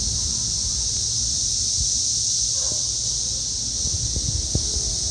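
Chorus of Brood X periodical cicadas in the trees: a steady, high-pitched drone that does not let up.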